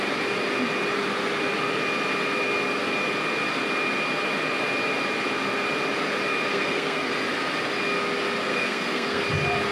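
HYLA water-filter vacuum cleaner running steadily through a long metal wand and hose, its motor whining at a constant pitch. There is a brief soft bump about nine and a half seconds in.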